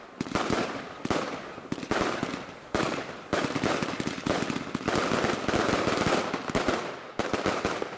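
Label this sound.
fireworks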